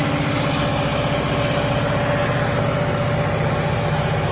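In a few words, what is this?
diesel locomotive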